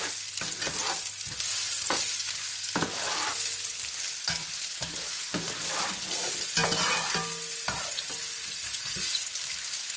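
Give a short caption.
Sliced onions sizzling in hot oil in a stone-effect non-stick pan, freshly added and being stirred with a spatula, which gives frequent clicks and scrapes against the pan over the steady hiss of the frying.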